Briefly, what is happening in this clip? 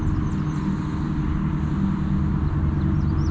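Wind buffeting the microphone in a steady low rumble.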